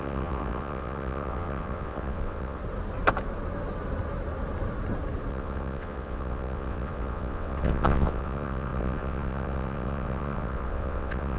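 Car driving, heard inside the cabin: a steady low road and engine rumble, with a sharp click about three and a half seconds in and a louder double knock about eight seconds in.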